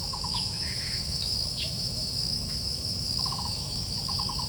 中路坑, 桃米里, 埔里鎮 - Bird and insects
Sound of insects, Bird sounds, in the morning, Crowing sounds
Zoom H2n MS+XY